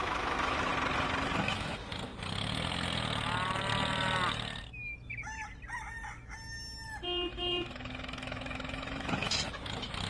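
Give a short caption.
Tractor engine running steadily.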